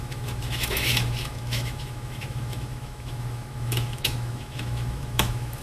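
Hands handling and folding tape-joined wooden box sides into a square frame: soft rustling of painter's tape and wood, with a few light sharp clicks as the corners meet, over a steady low hum.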